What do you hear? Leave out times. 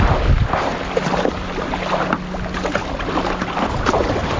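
River water rushing and splashing around a kayak.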